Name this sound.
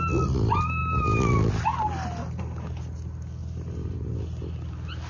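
dog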